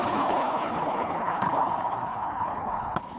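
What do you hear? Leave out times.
Racquetball ball strikes and bounces, sharp cracks at irregular intervals, each ringing on in the enclosed hardwood court, with players' voices between them.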